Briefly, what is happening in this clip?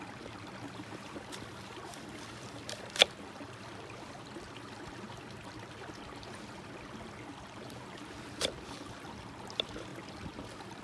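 Mountain stream running steadily over rocks.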